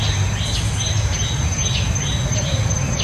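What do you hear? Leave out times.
Outdoor ambience: a steady high-pitched insect drone.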